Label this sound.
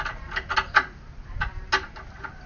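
wrench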